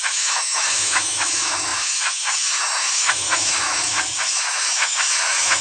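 Airbrush spraying thinned paint at about 17–18 PSI: a steady hiss of air with short spitting pulses. A low hum comes and goes three times, each lasting about a second.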